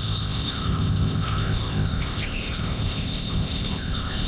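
Outdoor ambience: wind rumbling on the microphone under a steady high chirring of insects, with a couple of faint bird calls, one about two seconds in and one near the end.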